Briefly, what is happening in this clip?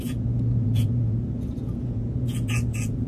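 Aerosol can of Got2b Glued hair freeze spray hissing in a string of short bursts as it is sprayed onto the front edge of a wig cap.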